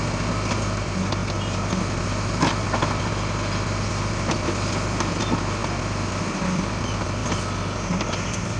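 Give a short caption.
Backhoe loader's diesel engine running steadily.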